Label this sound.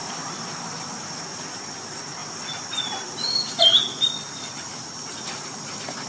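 dog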